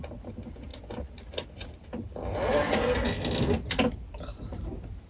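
Handling sounds of clear vinyl and a zipper being smoothed and pressed flat on a sewing-machine table: scattered small taps and clicks, with a rustle of the plastic sheet about two and a half seconds in that ends in a sharp click.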